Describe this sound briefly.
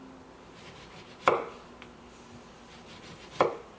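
Chef's knife slicing rounds off a lemon and knocking on the wooden cutting board.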